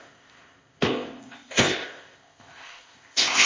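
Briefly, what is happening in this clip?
Metal tyre irons levering a knobby dirt bike tyre's bead onto its spoked rim: several loud scraping clanks at irregular intervals, each fading with a short ring.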